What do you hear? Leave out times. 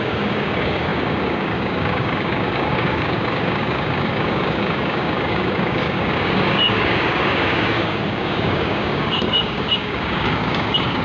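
Diesel engine of a Scania bus running close by, a steady even engine noise mixed with street traffic.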